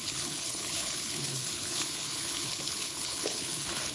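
Sliced pork and vegetables sizzling in a nonstick wok, stirred with a wooden spatula, with a few light scrapes and clicks.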